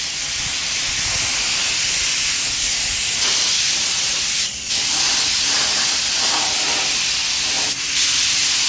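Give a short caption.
Gravity-feed paint spray gun hissing steadily as compressed air atomises paint onto motorcycle bodywork. The hiss breaks off for a moment a few times as the trigger is eased.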